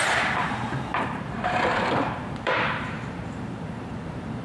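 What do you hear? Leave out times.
Tippmann Clicker 700 die-cutting press humming steadily.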